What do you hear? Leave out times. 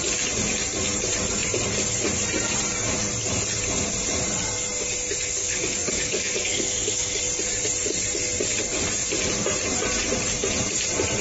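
Fingertips patting and pressing soft dough flat on a wet plastic sheet over a steel plate: faint, quick, irregular taps and light plastic crinkles over a steady faint hiss.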